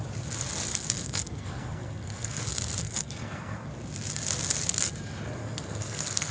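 Hands scooping and crumbling a clump of dry, gravelly sand-cement mix, the grit and small pebbles crunching and trickling in several separate bursts.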